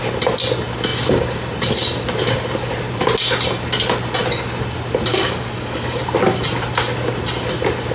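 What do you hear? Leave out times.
Covered stainless pan of crab in coconut milk simmering on a glass-top electric stove, with irregular sharp clicks and light taps of the lid and the bubbling contents over a steady low hum.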